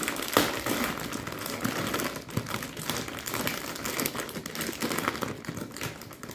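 Plastic bag of dry penne rigate crinkling and crackling as hands grip and pull at its top to tear it open.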